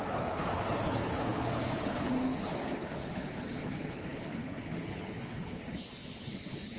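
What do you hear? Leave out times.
Class 143 electric locomotive pulling a rake of n-Wagen passenger coaches past as the train departs.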